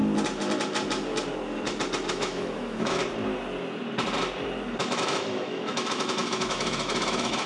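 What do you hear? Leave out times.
Quattrini 244cc two-stroke engine of a Vespa PX running on a dyno at low revs off the throttle, firing in rapid, uneven pops through its expansion-chamber exhaust.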